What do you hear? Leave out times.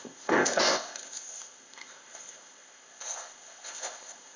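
Corrugated cardboard strips being handled, fitted and pressed into place while being hot-glued: sparse light clicks and scrapes.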